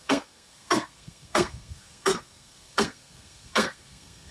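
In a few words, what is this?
chainsaw mill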